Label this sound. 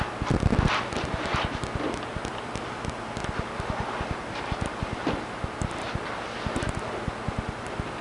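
body on mat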